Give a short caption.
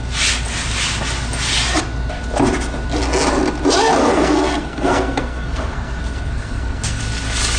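A hair straightener being unboxed: cardboard and plastic packaging rustling and scraping in irregular bursts, with many small clicks and knocks from handling.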